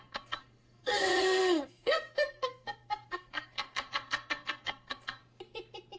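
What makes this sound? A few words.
laughter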